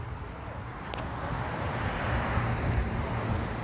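Outdoor ambience: a steady low rumble and hiss, with one sharp click about a second in.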